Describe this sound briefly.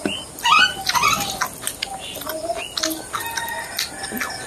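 Close-miked eating by hand.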